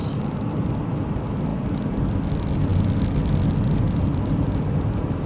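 Steady road noise of a moving car, heard from inside the cabin, a little louder from about halfway.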